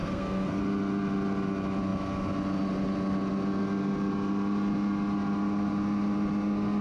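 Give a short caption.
Polaris Pro RMK 800 snowmobile's two-stroke twin engine running under way.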